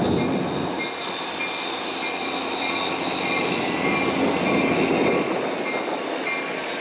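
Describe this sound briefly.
Caltrain diesel-hauled commuter train pulling slowly into a station, its steel wheels squealing on the rails in several steady high tones over the rumble of the train. It gets louder as the train draws near.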